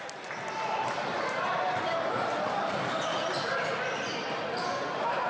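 Live basketball in a gym hall: a steady din of spectator and player voices, with a ball bouncing on the hardwood court.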